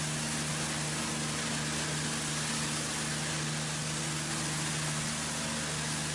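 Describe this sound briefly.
Falch 300-bar high-pressure water jet hissing steadily as it blasts against a tunnel wall, over a steady low hum.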